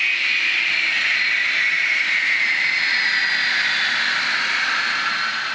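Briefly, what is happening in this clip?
Northtech SRS-12 straight-line rip saw running with a steady high whine.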